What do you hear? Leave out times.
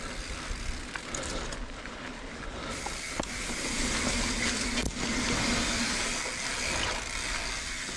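Mountain bike running fast down a dirt trail: tyre noise on dirt and wind rushing over the camera mic, with sharp clicks and rattles from the bike here and there.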